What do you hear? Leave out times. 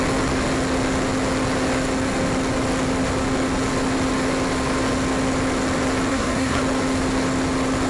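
RC airplane's electric motor and propeller running at steady speed, a constant hum under loud wind rush on the onboard microphone.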